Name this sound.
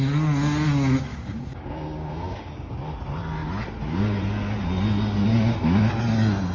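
dirt bike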